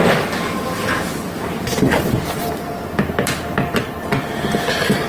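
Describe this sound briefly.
Handling noise from a Makita DHP480 cordless drill and a screwdriver on a wooden workbench. A rustle as the drill is picked up.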